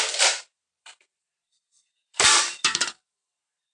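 Nerf N-Strike Longshot CS-6 spring blaster firing a foam dart point-blank into an empty aluminium seltzer can: a loud sudden crack with a short metallic ring, followed about half a second later by a second knock.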